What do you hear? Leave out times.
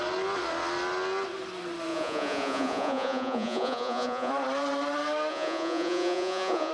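Hill-climb race car engines accelerating hard up through the gears. The pitch climbs and drops sharply at each upshift, several times in quick succession.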